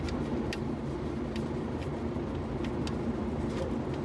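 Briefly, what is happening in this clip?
An engine running steadily.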